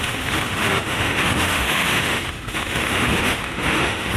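Loud rustling noise coming in uneven swells about once a second, with two deeper thumps, about one and a half seconds in and again past three seconds.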